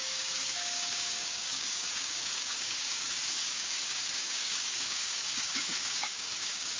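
Water pouring from a small waterfall and pipe spouts, splashing over bathers onto a concrete floor: a steady hiss. Two soft chime notes sound in the first couple of seconds, and there is a short knock about six seconds in.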